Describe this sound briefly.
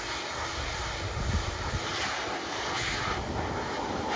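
Air Force high-velocity dog dryer blowing through its nozzle: a steady, loud rush of air.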